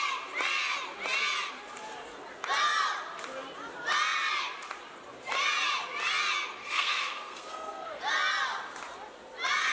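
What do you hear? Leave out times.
A cheerleading squad shouting a cheer chant in unison.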